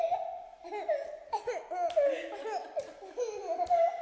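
A toddler laughing, a long string of short high-pitched giggles one after another.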